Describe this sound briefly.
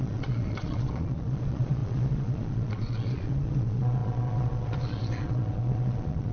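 Steady low hum of a bulk carrier's engine and machinery, heard from on board.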